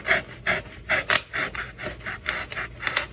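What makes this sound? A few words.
knife cutting foam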